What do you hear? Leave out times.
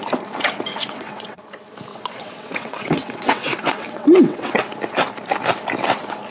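Close-miked eating: chewing and biting into kimbap, with small clicks of chopsticks and spoons against bowls.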